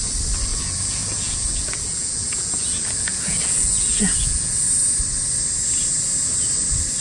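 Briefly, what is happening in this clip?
Insects chirring steadily at a high pitch, with low gusty rumbling on the microphone coming and going.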